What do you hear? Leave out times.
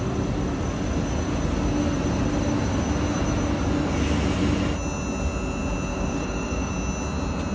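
Class 458 Juniper electric multiple unit pulling out of a station, its traction motors whining in steady tones over the rumble of the train.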